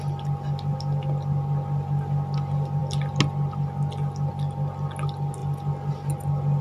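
Close-up mouth sounds of slurping and chewing noodles: soft wet squishing with scattered small clicks, one sharper click about three seconds in. A steady low hum runs underneath.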